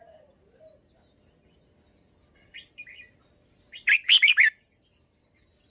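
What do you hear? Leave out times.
Red-whiskered bulbul singing.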